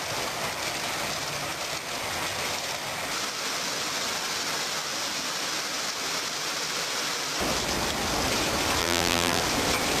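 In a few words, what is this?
rain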